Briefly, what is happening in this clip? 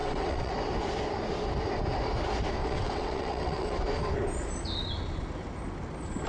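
Rolling noise of a BiciMAD electric rental bike ridden on a paved cycle path.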